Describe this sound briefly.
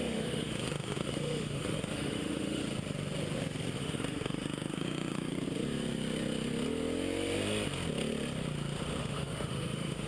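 Dirt bike engine running under way on a rough trail, its pitch rising and falling as the throttle opens and closes.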